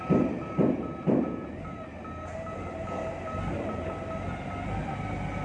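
Reversing alarm of a new Mitsubishi 3-ton forklift beeping evenly at about three beeps a second over its running engine as it is manoeuvred off the container. Three heavy clunks come about half a second apart near the start.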